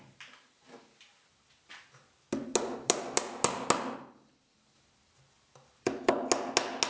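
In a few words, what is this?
hammer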